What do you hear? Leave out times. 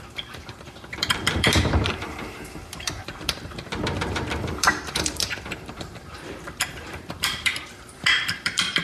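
Small metal transmission parts clicking and clinking as a valve-body component of a 4L60E is wiggled loose by hand.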